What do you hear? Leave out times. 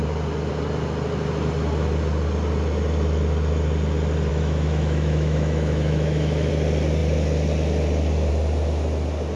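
ICF passenger coach running at speed on the track, a steady low rumble of wheels on rails.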